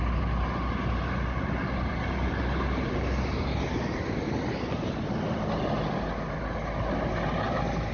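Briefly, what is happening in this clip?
City street traffic noise recorded on a phone's built-in microphone.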